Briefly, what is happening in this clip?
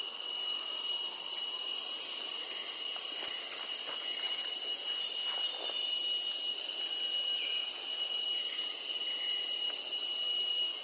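Rainforest insect chorus: a steady, unbroken high-pitched drone in several tones at once, with a few faint clicks and faint distant calls underneath.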